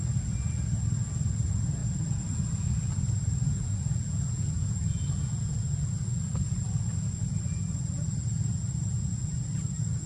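Insects droning steadily at a high pitch, with a steady low rumble underneath.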